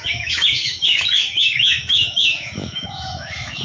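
A small bird chirping, a quick run of about eight short high notes repeated a few times a second, fading out after about two and a half seconds.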